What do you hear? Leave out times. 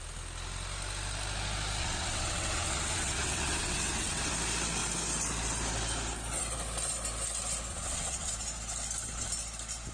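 Tractor engine running under load while pulling a rear rotary tiller through the soil, the tiller's churning mixed in with the engine.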